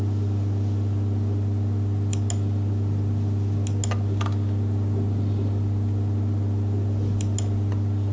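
A steady low hum with a handful of computer mouse clicks, several in quick pairs, about two, three and a half and seven seconds in. The clicks come as wall points are placed in Revit.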